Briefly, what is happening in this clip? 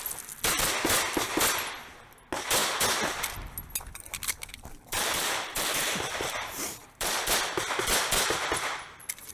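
Rapid pistol fire from a Tanfoglio Limited Pro, shots coming in quick pairs and strings broken by short pauses, through a whole course of fire.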